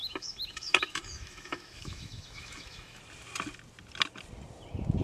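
Several sharp clicks and snaps spread through, over small birds chirping in the background; near the end a low rumble sets in.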